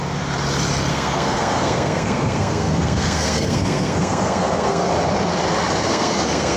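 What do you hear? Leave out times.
Road traffic going by: cars, a box truck and motorcycles passing on an open road.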